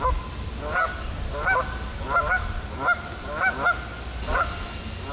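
Geese honking, about ten short calls at irregular intervals, over a low rumble.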